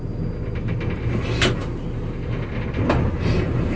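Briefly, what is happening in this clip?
Yacht's engines running low and steady while the boat creeps in to dock.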